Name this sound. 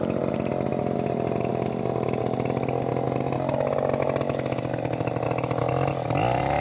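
chainsaw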